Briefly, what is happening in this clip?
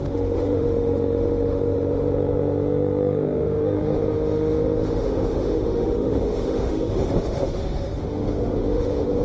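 KTM Duke motorcycle with the exhaust baffle removed, running steadily under way.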